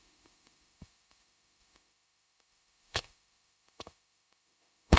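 Handling noise: a few short, sharp clicks and knocks about a second apart, with a louder knock near the end.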